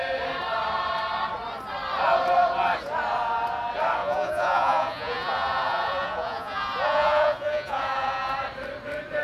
Avenues, Harare, Zimbabwe - Sabbath service
Saturday midday, crossing an open field on Herbert Chitepo, I’m attracted by the sounds of gospel; coming closer, I’m finding a large congregation, all dressed in white, seated on the ground, the Sabbath service of the African Apostolic Church as I learn…